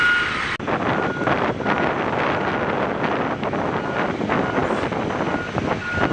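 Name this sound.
truck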